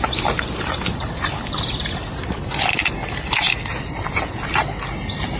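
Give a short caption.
Wolf biting and chewing a raw carrot.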